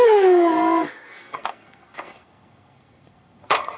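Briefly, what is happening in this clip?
Handling of a plastic board-game spinner.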